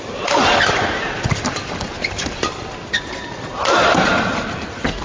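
Badminton rally: sharp racket strikes on the shuttlecock. Two loud hits come about three seconds apart, each ringing on briefly in the hall, with lighter shots in between.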